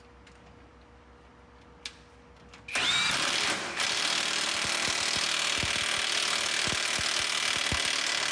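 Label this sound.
impact wrench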